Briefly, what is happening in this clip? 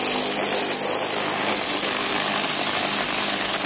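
Bolens mulching push mower's small Briggs & Stratton engine running steadily while it cuts grass.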